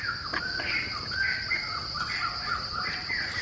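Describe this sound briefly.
Forest ambience: a steady high-pitched insect drone, with birds calling and chattering almost continuously. Behind them comes the light tapping of a knife chopping vegetables on a wooden chopping block.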